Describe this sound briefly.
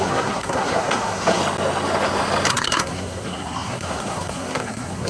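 African elephants wading and drinking in shallow water.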